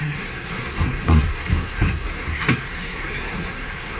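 Open-sided safari tram running with a steady low rumble, its carriage giving several knocks and clunks, the loudest about a second in.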